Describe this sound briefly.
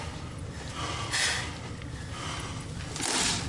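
Machete blows striking a dented metal round shield: about fifteen sharp clangs and knocks at irregular intervals, some in quick pairs, over a steady low hum.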